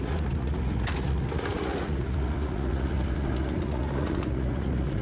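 B-24 Liberator's four radial piston engines droning steadily as the bomber flies low past.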